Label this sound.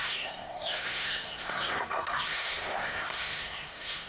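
chicken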